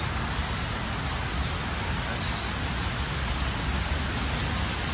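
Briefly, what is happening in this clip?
Steady outdoor background noise: a low, fluctuating rumble of wind on the microphone mixed with city traffic, with no distinct events.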